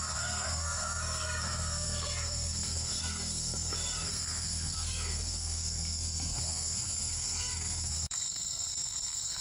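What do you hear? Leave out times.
Steady high chorus of crickets and other insects, with scattered short bird chirps.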